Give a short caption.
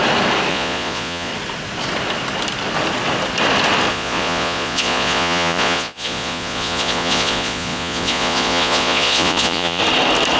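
Heavy thunderstorm downpour: a dense, steady hiss of rain with close drops tapping and splashing on surfaces.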